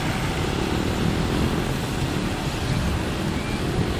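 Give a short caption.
Wind buffeting the microphone.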